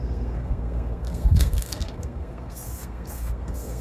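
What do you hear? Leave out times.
Hands handling a paper planner page and a clear sticker on a tabletop: light rustles and taps.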